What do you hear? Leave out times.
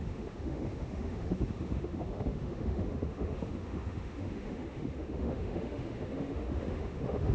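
Strong hurricane wind buffeting the microphone.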